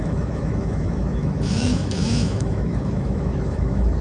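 Steady low rumble of street traffic, with a sharp hiss starting about one and a half seconds in and lasting about a second.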